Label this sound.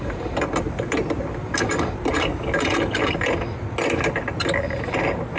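locking knob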